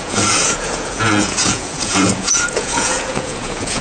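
Locking pliers working a steel engine mounting bolt out of the frame, with small metal clicks and scraping as the bolt turns. Two louder, lower noises come about a second and two seconds in.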